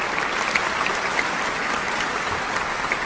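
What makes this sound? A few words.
applause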